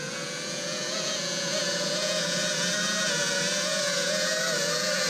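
FPV freestyle quadcopter's motors and propellers buzzing, a steady pitch that wavers slightly with the throttle and grows louder as the drone flies close.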